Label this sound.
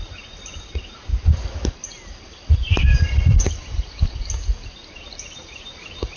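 wind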